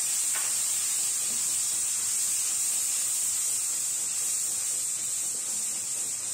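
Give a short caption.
Onions, ginger-garlic paste and ground spices sizzling in hot oil in a frying pan as they are stirred.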